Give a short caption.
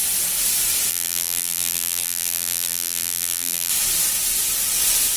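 Steam hissing steadily and loudly from a standing GWR 5101 class 'Large Prairie' 2-6-2T steam tank locomotive, with no change or rhythm throughout.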